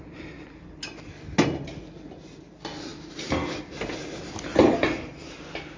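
Metallic clanks and knocks from climbing a steel scaffolding ladder, as hands and feet strike the tubes, rungs and boards. The loudest knocks fall about one and a half, three and a half and four and a half seconds in.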